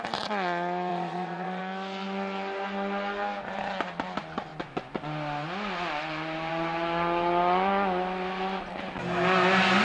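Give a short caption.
Peugeot 106 rally car's engine revving hard at full throttle up a hillclimb. The pitch climbs again and again and drops back at each gear change or lift.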